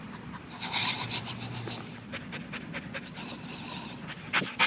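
A dog panting in quick, rhythmic breaths, loudest about a second in, with a few louder, sharper breaths near the end.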